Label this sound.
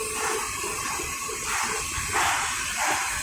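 welding machine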